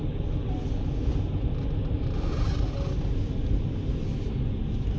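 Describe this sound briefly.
Car driving along a road, heard from inside the cabin: a steady low rumble of engine and tyre noise.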